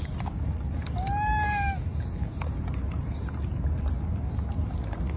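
Baby macaque giving a single short, arched crying call about a second in, over a low steady background rumble.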